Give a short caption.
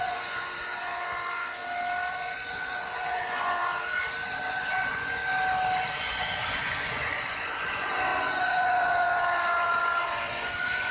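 CNC router spindle running at high speed while its bit carves wood, a steady whine whose pitch wavers slightly with the cutting load over a hiss of cutting.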